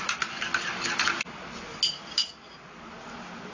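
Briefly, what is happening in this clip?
Metal spoon stirring and scraping through thick chocolate filling in a ceramic bowl.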